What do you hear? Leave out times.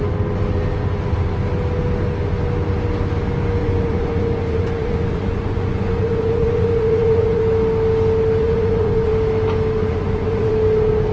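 Inside a DB Class 425 electric multiple unit on the move: a steady low rumble of wheels on the rails, with an electric traction-motor whine that falls slowly in pitch as the train slows.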